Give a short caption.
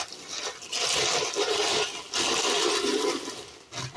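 Thin clear plastic bag crinkling and rustling as a ceramic wax warmer is worked back into it, in uneven bursts.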